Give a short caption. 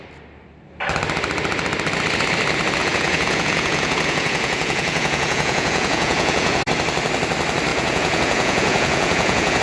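Massed machine-gun fire: many automatic weapons firing together in one dense, unbroken rattle.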